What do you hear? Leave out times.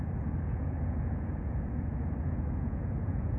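Steady low machinery rumble with a hum that wavers slightly in pitch.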